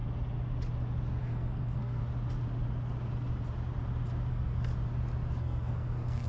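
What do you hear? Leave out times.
Steady outdoor background rumble.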